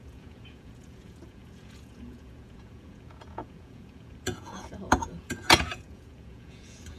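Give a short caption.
Metal forks clinking and scraping against a pan and ceramic plates while spaghetti is served, a scatter of sharp clinks.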